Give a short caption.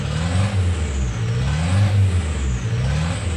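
2008 Ford Ranger's 3.0-litre four-cylinder turbo diesel engine revved repeatedly from idle, heard from inside the cab. It gives a run of quick blips, each rising and falling in pitch, with a short steady stretch and a slow fall in between.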